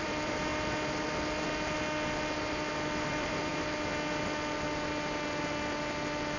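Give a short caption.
FPV quadcopter's electric motors and propellers whining at a steady pitch over a rushing hiss of airflow, as heard from the onboard camera in flight.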